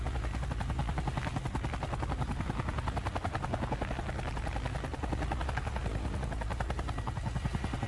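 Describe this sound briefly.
Multirotor camera drone hovering, its propellers giving a steady, rapidly pulsing buzz that does not change.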